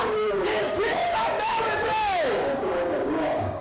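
A man shouts a prayer loudly into a microphone, his voice strained, with a long cry falling in pitch about two seconds in. Many other voices pray aloud at the same time around him.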